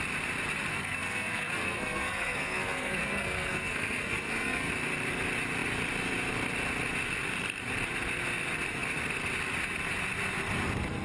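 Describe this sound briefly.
Motorcycle engines running at highway speed in a big group ride, heard from a rider's camera over a steady rush of wind and road noise, with engine notes that rise and fall in pitch as bikes speed up and ease off.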